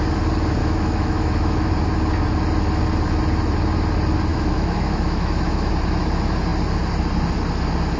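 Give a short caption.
Valtra tractor's diesel engine running steadily while its hydraulics tip a loaded trailer, with a couple of light knocks along the way.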